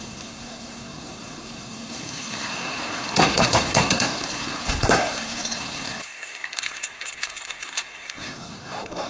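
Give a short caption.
Chopped onions sizzling in butter in a frying pan.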